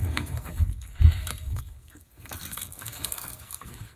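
Plastic deco mesh rustling and crinkling as it is pulled through a wire wreath frame, faint, with a louder rustle a little after one second, dying away about two seconds in.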